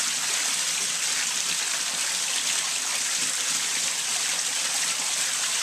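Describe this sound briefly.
Sewage welling up and churning in a basement toilet bowl, a steady rush of water: the sewer line is backing up, overloaded by heavy rain.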